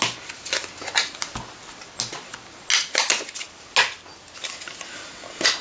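Plastic-cased Distress Ink pads tapped face-down onto a craft mat and set down again, a series of sharp clicks and knocks about a second apart.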